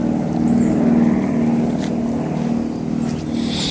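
A steady motor hum, a low drone with several level tones, with a short hiss near the end.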